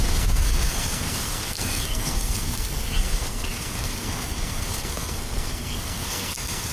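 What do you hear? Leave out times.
Outdoor ambience.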